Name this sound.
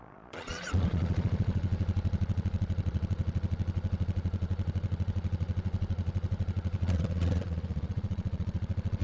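motorcycle engine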